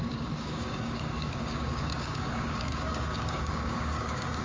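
HO scale Norfolk Southern SD70M model locomotives running along the track, a steady motor hum and rumble of wheels on rail with scattered light clicks that grow more frequent after about a second and a half.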